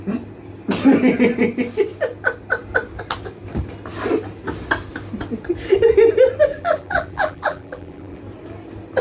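Men laughing in quick, repeated pulses, about five a second. The laughter is loudest about a second in and again around six seconds in, then fades near the end.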